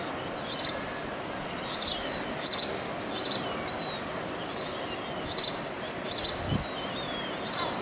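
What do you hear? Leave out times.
Yellow-legged gull chicks peeping: short, high, thin calls in quick little clusters that come at irregular intervals, over a steady background hiss.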